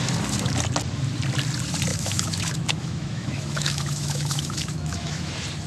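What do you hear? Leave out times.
Hands squeezing and crumbling a soggy, rain-damp sand-cement block in a tub of muddy water: sloshing and splashing with scattered gritty crackles as the wet pieces break apart, over a steady low hum.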